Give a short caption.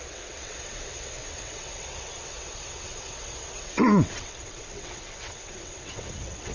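Night insects, crickets, chirring steadily in the forest.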